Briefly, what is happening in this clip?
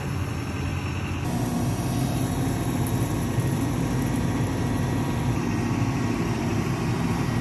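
Diesel engine of a Cat 420F2 backhoe loader running steadily while the backhoe digs.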